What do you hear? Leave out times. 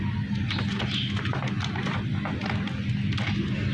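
Two kittens play-fighting.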